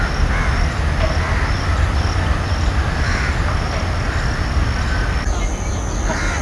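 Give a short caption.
Crows cawing again and again over a fast, rhythmic high chirring of insects, with a low rumble underneath.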